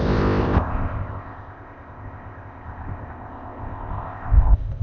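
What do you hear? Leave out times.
A road vehicle passing close by.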